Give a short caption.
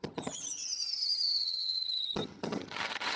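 'Pure Intensity' multi-shot fireworks cake firing: a series of sharp bangs, with stretches of dense crackling.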